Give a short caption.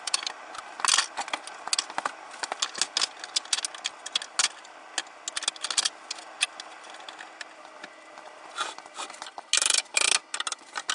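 Bar clamps being set and tightened on a spruce cabinet carcass: scattered clicks and knocks of metal clamp parts and wood.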